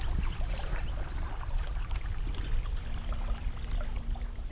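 Fishing kayak moving along a river under an electric outboard: water washing along the hull over a steady low rumble.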